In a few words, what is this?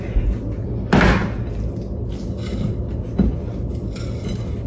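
seasoning shaker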